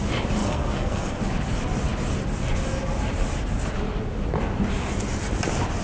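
Felt chalkboard duster rubbing across a blackboard in quick repeated wiping strokes, a faint, dry scrubbing that pauses briefly about four seconds in.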